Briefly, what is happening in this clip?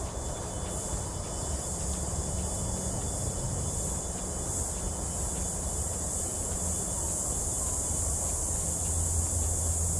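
A chorus of bush insects drones steadily at a high, even pitch. Underneath runs a continuous low rumble.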